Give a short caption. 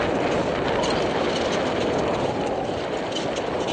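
Mountain bike descending a dirt trail at speed: a rushing noise of tyres and air, with sharp clicks and rattles from the bike.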